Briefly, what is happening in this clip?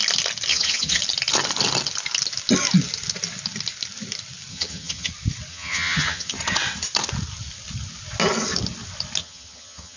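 Hot oil sizzling and crackling as batter fritters fry, with scattered sharp clicks and a few louder knocks.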